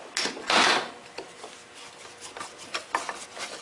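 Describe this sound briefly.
Phillips screwdriver turning a screw loose on a small engine.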